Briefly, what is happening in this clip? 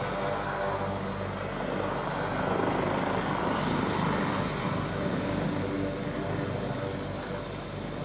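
Firefighting helicopter hovering low over the sea with a water bucket slung beneath it, its rotor beating steadily over a constant engine hum.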